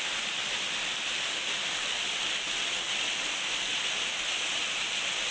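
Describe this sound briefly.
Steady rushing of water from a waterfall.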